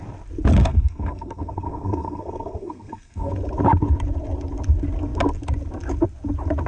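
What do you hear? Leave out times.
Muffled underwater water rush with a low rumble.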